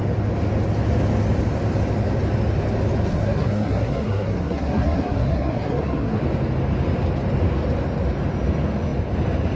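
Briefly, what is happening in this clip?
Heavy truck on the move, its engine and road noise heard from inside the cab as a steady drone.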